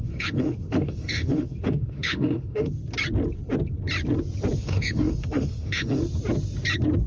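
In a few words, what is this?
windshield wipers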